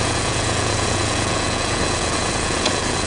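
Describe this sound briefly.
A motor or engine running steadily.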